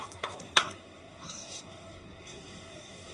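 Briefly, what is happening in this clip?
Steel spoon clinking and knocking against the frying pan and plate as fried pakoras are lifted out of the oil and set down, about ten sharp clinks in small groups.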